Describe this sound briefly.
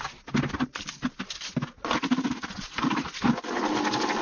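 A brush scrubbing in a tiled bathroom in short, irregular strokes.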